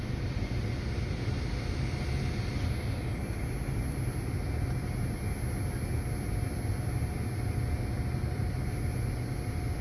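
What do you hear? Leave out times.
Steady jet engine noise inside the cabin of a Boeing 787-9, a dense low rumble with a faint steady whine, heard from a window seat.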